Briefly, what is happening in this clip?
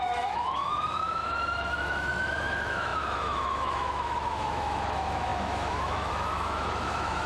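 Emergency vehicle sirens wailing.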